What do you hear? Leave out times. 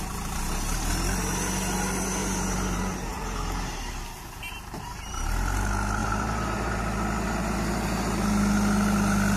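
JCB 3DX backhoe loader's diesel engine running steadily while the front loader bucket carries and pushes soil.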